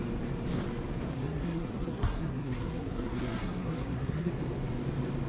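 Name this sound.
store ambience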